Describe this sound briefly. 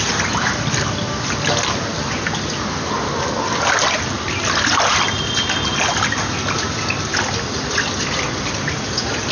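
Water trickling steadily over a wet tiled floor, with a few brief splashes or taps.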